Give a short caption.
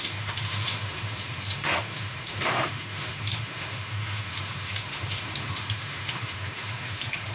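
Cut shallots sizzling in hot cooking oil in a non-stick wok, with scattered sharp pops of spitting oil.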